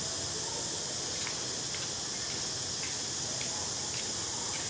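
Steady high-pitched drone of an insect chorus, with faint ticks about twice a second starting a little over a second in.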